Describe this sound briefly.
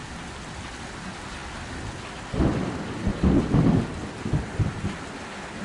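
Steady rain falling.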